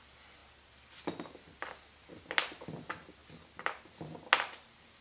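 Pliers and metal lathe parts clinking and tapping as a gear assembly is worked apart: a run of about ten sharp metallic clinks at uneven intervals, starting about a second in.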